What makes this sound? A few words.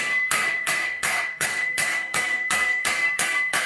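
hammer on steel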